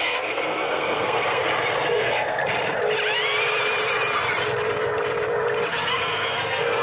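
Radio-controlled toy trucks driving: a steady whir of small electric motors and gears, with a rapid pulsing buzz that comes and goes in several short spells.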